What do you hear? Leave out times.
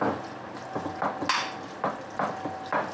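Two metal spoons clinking and scraping against a glass dish while mixing a crumbled spinach omelette. The clinks are irregular.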